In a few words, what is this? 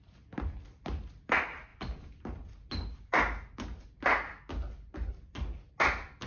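footsteps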